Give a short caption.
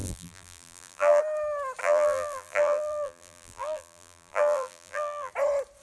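Beagle pups baying on a rabbit's trail in runs of short yelping cries, each rising and falling in pitch.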